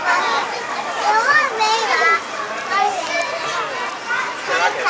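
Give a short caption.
Children's voices chattering and calling over one another in a playground, with no clear words.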